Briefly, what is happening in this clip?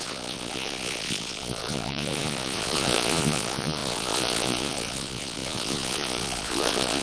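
Wind and choppy lake waves lapping in irregular swells, with wind buffeting the microphone.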